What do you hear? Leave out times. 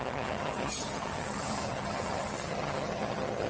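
Hino 500 diesel cargo truck's engine labouring up a bend and pulling away, its pitch rising and falling through the gears.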